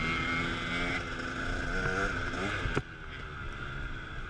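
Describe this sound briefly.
KTM 300 two-stroke dirt bike engine, revving up and down again and again as the throttle is worked over rough ground.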